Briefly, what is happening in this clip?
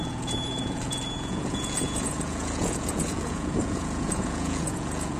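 Bajaj CT 110X single-cylinder motorcycle engine running on the ride.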